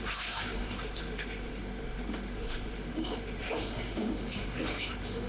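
Bath water splashing and trickling in a plastic baby bath as a hand scoops water over a baby's face and head, in a few short, irregular splashes.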